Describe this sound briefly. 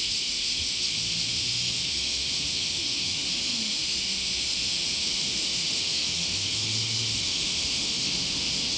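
Steady high-pitched hiss with no breaks or pulses, over a faint low rumble of wind on the microphone.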